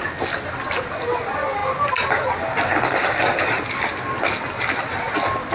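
Eating sounds of chewing and lip-smacking over rice and pork curry eaten by hand, with a sharp click a little over one and a half seconds in and another about four seconds in.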